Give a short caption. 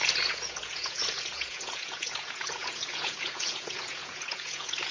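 Garden water feature trickling steadily into a shallow bird bath, with many small irregular splashes from a goldfinch bathing in the water.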